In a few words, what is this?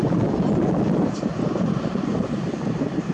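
jet engine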